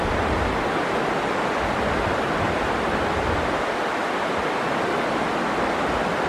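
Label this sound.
river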